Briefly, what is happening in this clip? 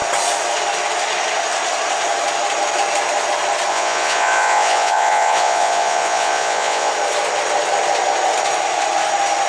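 O gauge LionChief Plus model trains running on three-rail track, a steady rolling sound with a few light clicks.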